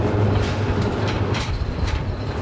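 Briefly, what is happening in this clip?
A 1993 Orion V transit bus under way, its Detroit Diesel 6V92 two-stroke V6 diesel running with a steady drone, over frequent rattles and clatter from the body and fittings.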